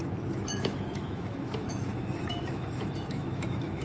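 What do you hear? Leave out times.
Wire whisk clinking and scraping against a ceramic bowl while stirring a thick batter, with scattered light clicks.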